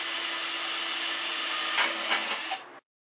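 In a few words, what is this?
drill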